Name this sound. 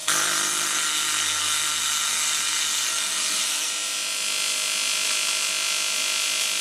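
welding arc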